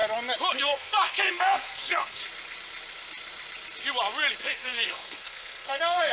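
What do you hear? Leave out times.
A voice speaking in short loud outbursts, with the low, steady sound of a car idling close by underneath.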